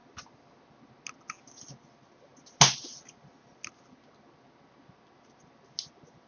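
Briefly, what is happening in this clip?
Small clicks and taps from handling a tobacco pipe and its tobacco tin.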